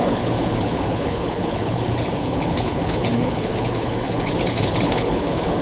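A spatula scraping and clicking against a metal kadhai as noodles and masala are tossed and mixed: a run of quick, light, irregular clicks, busiest in the middle, over a steady hiss.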